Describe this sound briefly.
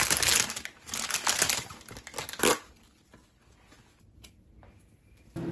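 Oden and its broth poured from a plastic tub into a ceramic bowl, with liquid splashing and dripping.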